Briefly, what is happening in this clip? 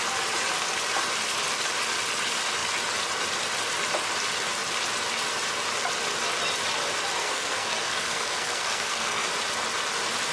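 Ground beef, onion, tomato and herbs sizzling steadily in oil in a frying pan, with a few light clicks as a wooden spoon stirs them.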